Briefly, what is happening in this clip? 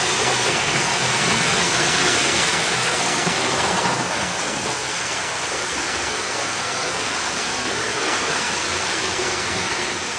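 Hornby OO gauge APT model train running on the layout with its ringfield motor freshly serviced: a steady, even whirr of motor and wheels on track.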